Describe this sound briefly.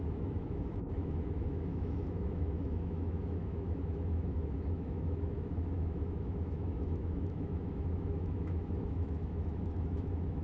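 Airbus A319-112 cabin noise in flight: a steady low drone from its CFM56 turbofans mixed with the rush of air over the fuselage, heard from inside the passenger cabin.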